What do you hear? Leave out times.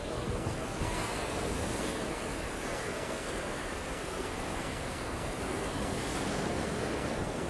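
Ocean surf breaking and washing through shallow water, a loud, steady rush.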